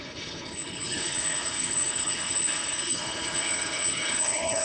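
Electric motor and propeller of a flat-foam Su-37 RC model plane spinning up ahead of a hand launch: a steady whine comes in about a second in and steps up in pitch about three seconds in as the throttle is opened further.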